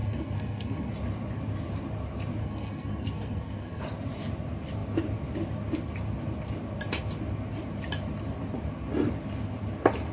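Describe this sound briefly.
Close-up eating sounds: wet chewing of rice vermicelli noodles, with scattered sharp clicks of chopsticks on a bowl. A steady low hum runs underneath.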